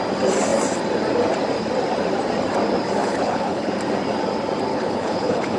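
Steady background din of a hawker food centre: an even rumbling noise with a faint, steady high whine. Two brief hisses come about half a second in and again past three seconds.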